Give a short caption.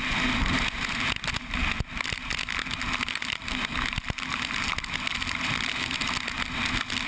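Loud, steady rush of wind over a camera mounted outside a moving vehicle, with a low drone from the vehicle and its tyres underneath and frequent short buffeting thumps.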